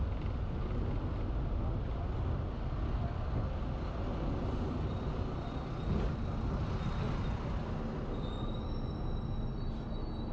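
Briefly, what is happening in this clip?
Hong Kong double-decker tram running along its street track: a steady rumble and rattle of steel wheels on the rails.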